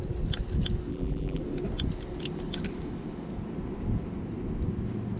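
Wind rumbling on the microphone, with a quick string of small sharp clicks and taps in the first three seconds as the line and a freshly caught snook are handled.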